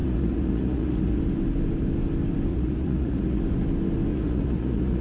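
Semi truck under way: a steady, unchanging rumble of the diesel engine and road noise with a constant hum, as heard from inside the cab.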